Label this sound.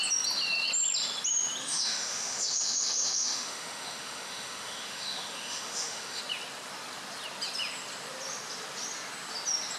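songbird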